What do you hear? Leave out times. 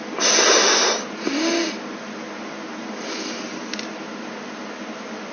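A person breathing hard.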